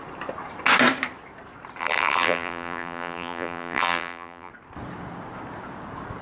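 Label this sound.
BB gun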